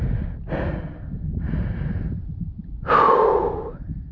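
A man breathing hard, catching his breath after pedalling up a steep climb: about four heavy breaths, the loudest a voiced sigh about three seconds in.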